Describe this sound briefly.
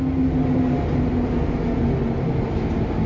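Ikarus 260 city bus heard from inside the passenger cabin while under way: its diesel engine and ZF transmission run with a rising whine.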